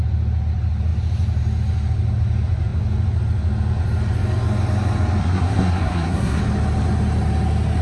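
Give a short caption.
Norfolk Southern and Union Pacific diesel-electric freight locomotives passing at close range while climbing a grade. Their engines give a loud, steady, deep drone.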